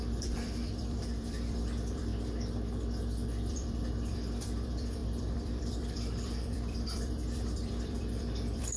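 A cat eating from a plate close to the microphone: soft, scattered chewing and licking clicks over a steady low hum, with a couple of louder clicks near the end.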